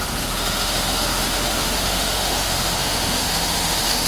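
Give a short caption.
Engines of slow-moving vehicles running steadily: a large farm tractor towing a trailer passes close by while a 1952 Fordson E83W pickup with a Ford 100E side-valve four-cylinder engine approaches. The sound grows gradually louder.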